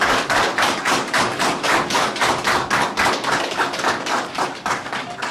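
Audience applauding, many hands clapping fast and unevenly; the clapping thins out and fades away near the end.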